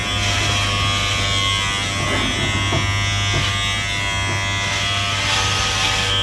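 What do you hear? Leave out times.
Corded electric hair clipper buzzing steadily as it is run over a short buzz cut to catch stray hairs.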